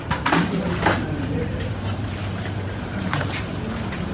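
Restaurant kitchen sounds: a few sharp clatters of metal bowls and utensils, mostly in the first second and once more near the end, over a steady low hum and faint voices.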